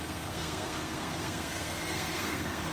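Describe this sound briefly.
Steady background hum and hiss with no distinct knocks or clicks.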